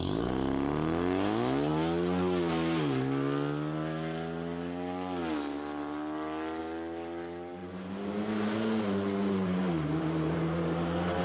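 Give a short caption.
Ford Mustang 2.3 EcoBoost turbo four-cylinder through a catless downpipe and a valved Fi exhaust with the valve open: a series of sharp free revs, each rising and falling back.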